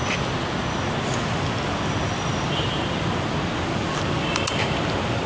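Steady hum of city road traffic. About four and a half seconds in, two sharp clicks in quick succession: the mechanical shutter of an Olympus E-M1 camera firing once.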